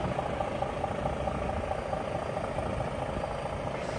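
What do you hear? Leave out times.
DAF XF480 truck's PACCAR MX-13 straight-six diesel engine idling steadily.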